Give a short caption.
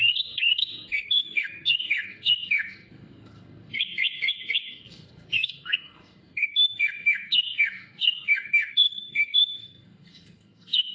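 Sooty-headed bulbul singing a long, varied run of quick chirping phrases.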